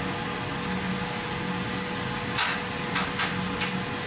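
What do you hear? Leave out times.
MIG welding of aluminium with a Grovers Energy MIG 200 dual-pulse welder: the arc buzzes steadily over a constant hum.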